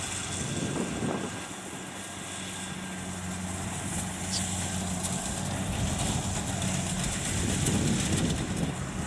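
Kubota DC70 rice combine harvester working as it cuts and threshes rice: its diesel engine runs with a steady hum under a dense clatter of machinery, growing louder over the second half as the machine comes closer.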